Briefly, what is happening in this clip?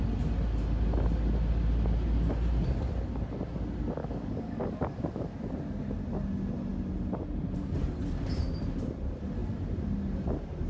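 Inside a Scania OmniCity single-deck bus under way: the diesel engine's steady drone and road rumble, with the engine note shifting as it pulls.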